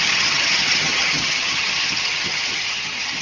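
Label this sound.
model train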